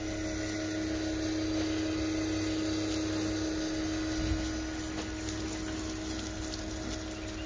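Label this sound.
pressure washer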